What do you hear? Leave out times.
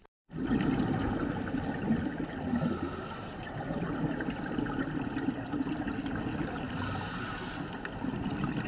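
Underwater sound picked up through a dive camera's housing.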